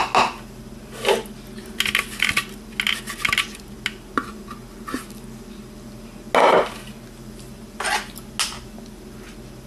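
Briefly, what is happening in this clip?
A silicone spatula and a metal spoon scraping thick hummus into a glass dish: uneven scrapes and clinks, with a few sharper knocks of utensil on the dish.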